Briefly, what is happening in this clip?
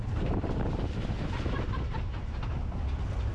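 Off-road jeep driving over a rough, bumpy dirt track: a steady low rumble with the body rattling and knocking irregularly over the bumps.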